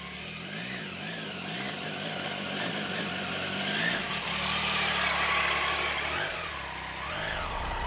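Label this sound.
motorcycle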